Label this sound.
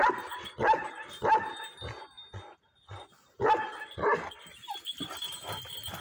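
dog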